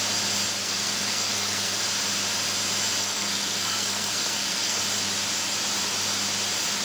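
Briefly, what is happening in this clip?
A 15 MW condensing steam turbine-generator running: a loud, steady rushing hiss over a constant low hum.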